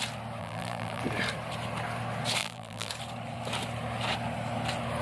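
Footsteps crunching irregularly along a dirt path strewn with dry maize leaves, over the steady low hum of an engine running in the background.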